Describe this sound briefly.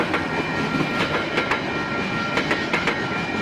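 Container wagons of a freight train rolling past, with rhythmic clacking in quick pairs as each bogie's wheels cross the rail joints. A steady ringing tone from the level crossing alarm runs underneath.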